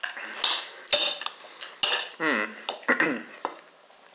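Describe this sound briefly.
Knife and fork clinking and scraping on a ceramic plate as pancakes are cut, with several sharp clinks.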